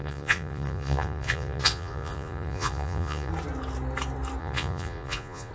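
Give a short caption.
Close-miked chewing of French fries.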